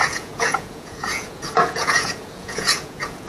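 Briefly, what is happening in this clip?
A utensil stirring and scraping fried rice around a nonstick pan.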